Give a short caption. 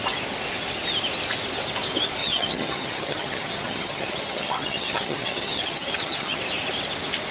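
Steady hiss of summer rain with many small birds chirping and twittering throughout.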